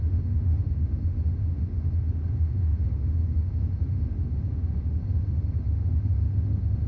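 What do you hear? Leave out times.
Steady low rumble inside the cabin of a Boeing 787-9 with Rolls-Royce Trent engines.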